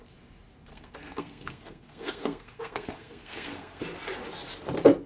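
Cardboard product box being handled and opened: cardboard rubbing and sliding with small knocks, and a sharper knock about four and a half seconds in.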